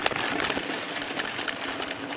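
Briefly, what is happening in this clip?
Steady rush of stream water with a couple of sharp clicks.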